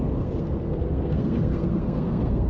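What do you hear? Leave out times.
Wind buffeting the microphone, a steady low rumble, over the wash of harbour water around a small fishing boat.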